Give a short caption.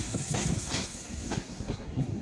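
Passenger train running along the track, heard from on board: a steady rumble with the wheels knocking irregularly over rail joints.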